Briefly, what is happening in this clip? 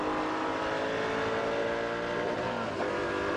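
V8 supercar engine at full throttle.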